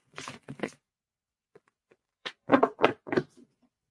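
Tarot cards being shuffled by hand: two short clusters of papery riffles and taps, one at the start and a louder one from about two and a half seconds in.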